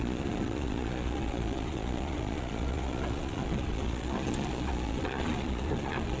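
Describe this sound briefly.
Kobelco hydraulic excavator's diesel engine running under load while it digs and loads soil, its note rising and falling as the hydraulics work.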